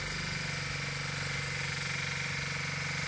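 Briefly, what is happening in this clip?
Valpadana walk-behind tiller's 8 hp, 359 cc Lombardini engine running steadily while tilling. Its pitch shifts slightly a few times as the load changes.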